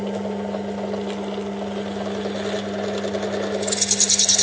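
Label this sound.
drill press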